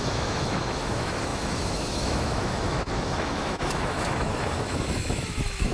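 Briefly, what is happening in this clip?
Zip-line trolley pulleys running fast along the steel cable, a loud steady rushing whir.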